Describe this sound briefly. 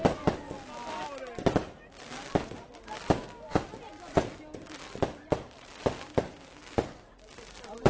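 Fireworks going off.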